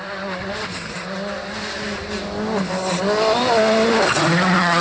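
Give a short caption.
Rally cars accelerating hard along a gravel stage, one pass after another. The engines rev up through the gears, and the pitch drops sharply at each upshift. There are three separate passes.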